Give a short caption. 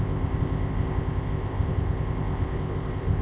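Industrial furnace's North American Tempest gas burners firing at high fire with the combustion air blower running: a loud, steady rumble with a faint steady high whine over it.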